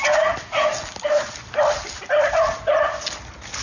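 Beagles baying in a steady string of short, pitched barks, about two a second. This is the hounds giving voice as they run a rabbit's track.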